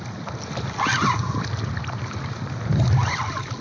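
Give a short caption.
Sea water lapping and splashing against a kayak hull and dangling feet, with wind buffeting the microphone.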